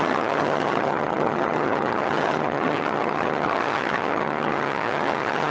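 Airflow rushing over the onboard camera of a Multiplex EasyStar RC model plane in flight: a loud, steady rush that swells and eases every second or so.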